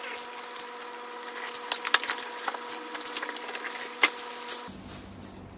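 Cardboard boxes and toy packaging being handled: a run of small clicks, taps and crinkles, densest between about one and a half and four seconds in, over a faint steady hum.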